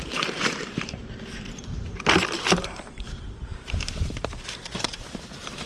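Gloved hands rummaging through trash in a dumpster: irregular rustling and knocking as cardboard boxes, a plastic jug and fabric are shifted. The loudest handling noises come about two and a half seconds in.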